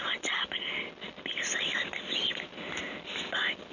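A person whispering in short, breathy bursts.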